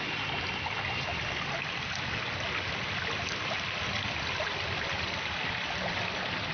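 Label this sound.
running water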